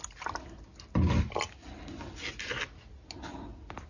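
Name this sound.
pouring water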